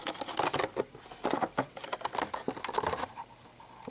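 Clear plastic blister packaging of a carded die-cast toy car crackling and clicking as it is handled, an irregular run of small clicks that dies away about three seconds in.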